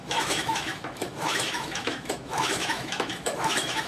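Recoil starter of a 5 hp Tecumseh Snow King single-cylinder engine pulled four times in quick succession, about a second apart, the rope whirring as the engine turns over. It is being cranked with its spark plug out and a compression gauge in the plug hole, which reads only about 80 psi: low compression that the owner bets comes from a worn-out engine.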